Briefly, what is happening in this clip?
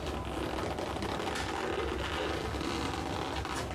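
Hands rubbing and squeezing a foam takeout clamshell box: a steady scratchy foam crinkling with small clicks.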